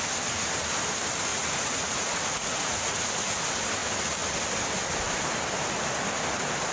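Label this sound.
waterfall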